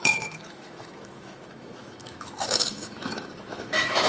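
Crisp panipuri shells being cracked open and crunched in the mouth, a cluster of crackly crunches in the second half. A short ringing clink near the start is the loudest sound.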